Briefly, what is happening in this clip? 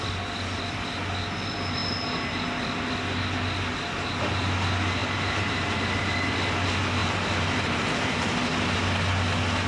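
JR ED79 electric locomotive and its train of 24-series sleeping coaches approaching and running past at low speed. The rolling noise grows steadily louder.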